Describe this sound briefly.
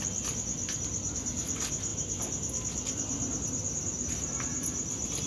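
A cricket trilling steadily, a continuous high-pitched chirring, with faint clicks and scrapes of a metal spoon spreading cream on toast.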